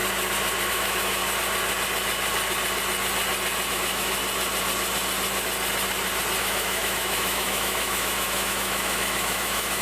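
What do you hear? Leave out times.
Band sawmill running steadily as a teak plank is fed through its blade, a constant machine hum with a steady low tone and no change in pitch or level.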